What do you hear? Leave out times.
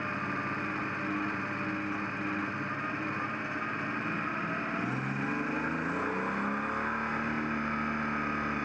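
Stockcar engine heard from inside the cockpit, running hard under race load.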